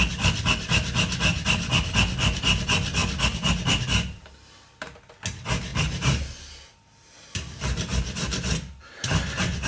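Hand rasp scraping across a wooden pipe blank held in a vise, shaping the pipe. Quick back-and-forth strokes, about five a second, for nearly five seconds, a short pause, then two shorter runs of strokes.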